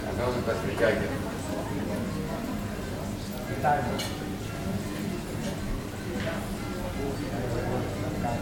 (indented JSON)
{
  "title": "Agios Nikolaos, Corfu, Greece - Agiou Nikolaou Square - Πλατεία Αγίου Νικολάου (Σκαλινάδα του Άγιου Σπυρίδωνα)",
  "date": "2019-04-16 14:04:00",
  "description": "People chatting, eating and passing by.",
  "latitude": "39.63",
  "longitude": "19.92",
  "altitude": "23",
  "timezone": "Europe/Athens"
}